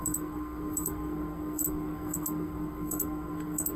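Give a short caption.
Computer mouse clicking: sharp, faint clicks, several in quick pairs.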